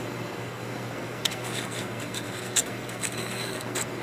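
Steel pistol slide being handled and worked onto its freshly oiled frame: soft metal scraping and rubbing, with a couple of light clicks about one and a half and nearly three seconds in.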